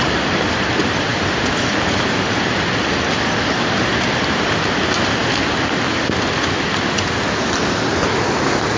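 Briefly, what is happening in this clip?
Steady rain falling, with scattered drops tapping sharply close by.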